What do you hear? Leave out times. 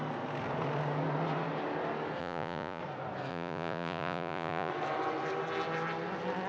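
A Mercedes-Benz CLK AMG DTM (C209) race car's naturally aspirated 4.0-litre V8 running on track, revving up and down through the gears.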